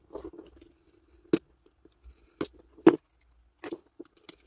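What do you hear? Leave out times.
Pen tip and craft knife scratching and scoring thin balsa wood against a steel ruler: scattered scrapes, taps and sharp clicks.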